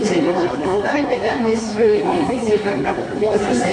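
Voices only: people in a crowd chatter over one another, and near the end a woman speaking into a microphone resumes.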